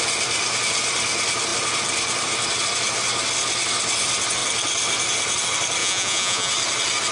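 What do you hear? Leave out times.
A vertical bandsaw runs while its blade shaves a thin strip off the edge of a particleboard piece that rides against the back of the blade. It makes a steady hiss of cutting over a low motor hum, with a few steady tones, and holds the same level throughout.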